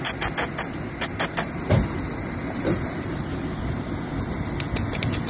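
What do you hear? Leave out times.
A cat pawing at a charging cable on a cloth truck seat.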